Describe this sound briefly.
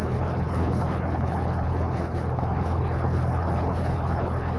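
Single-engine light airplane's piston engine and propeller droning steadily in flight, heard inside the cockpit.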